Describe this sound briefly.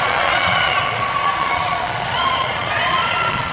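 Volleyball rally: the ball being struck and players' shoes squeaking on the court, with voices echoing in a large hall.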